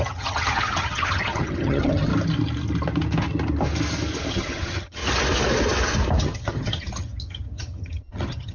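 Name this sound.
sink tap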